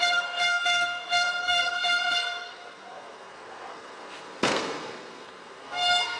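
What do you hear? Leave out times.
A vehicle horn honking in runs of short blasts on one steady tone.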